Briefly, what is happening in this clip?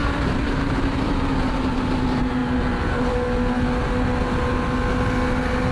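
Motorcycle engine pulling hard, its pitch climbing.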